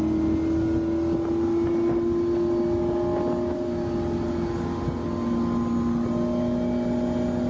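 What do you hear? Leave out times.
A 2007 Malibu 247 LSV wakeboard boat running near full throttle at about 40 mph.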